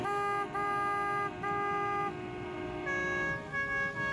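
Boat horns sounding in blasts: one horn gives three blasts, then a second horn at a different pitch answers with three shorter blasts about three seconds in.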